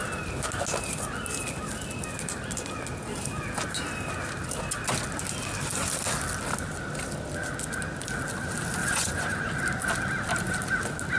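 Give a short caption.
Scattered sharp wooden knocks and clatter as logs and poles are handled and set on a log wall, over a steady background of birds calling.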